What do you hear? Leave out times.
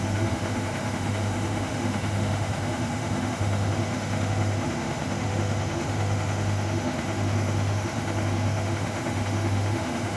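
Arçelik 3650 front-loading washing machine in an intermediate spin with an unbalanced load.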